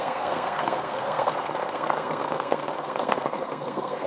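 Beaten eggs sizzling steadily in hot oil in a wok, a dense hiss with fine crackling as they set.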